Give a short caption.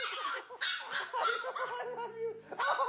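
People laughing.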